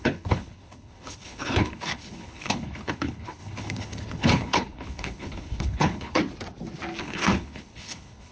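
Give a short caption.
Hard plastic knocking and thunking as a plastic upper radiator cover is worked and pressed into place over the radiator support. The knocks come irregularly.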